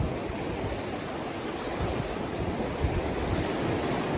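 Sea swell washing around shoreline rocks, with gusty wind rumbling on the phone's microphone.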